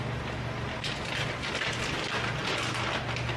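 Plastic bag of shredded cheese being handled, crinkling in a string of short sharp crackles through the second half, over a steady low hum.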